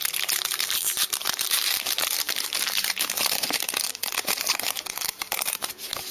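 Foil wrapper of a Pokémon TCG Battle Styles booster pack crinkling and crackling as it is handled and torn open, a dense run of quick crisp crackles.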